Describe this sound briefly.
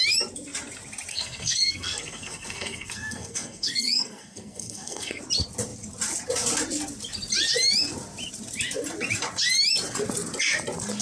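Caged canaries and goldfinches singing: many quick chirps and whistled notes throughout.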